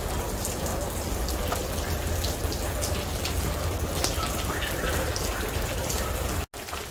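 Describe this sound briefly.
Water from overhead sprinklers falling like rain onto the shiitake logs and ground.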